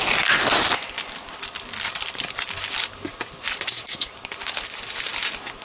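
Thin clear plastic bag crinkling and rustling as it is handled, loudest in the first second, then faint scattered crackles.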